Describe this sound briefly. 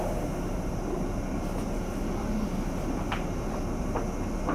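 JR West 201 series chopper-controlled electric train running, heard aboard motor car MoHa 200-247: a steady rumble of traction motors and wheels on rail with a low hum.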